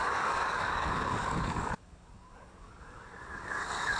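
Distant MJX Hyper Go electric RC car running across grass with a steady whirr. It cuts out abruptly about halfway through to dead silence, then fades back in near the end.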